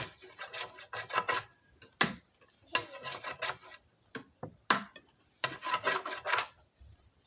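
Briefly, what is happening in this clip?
Dishes and food being handled while cucumber slices are set around a plate of rice.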